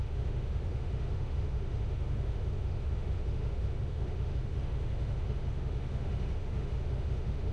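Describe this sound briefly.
Side-by-side UTV engine idling, heard from inside its cab as a steady low rumble.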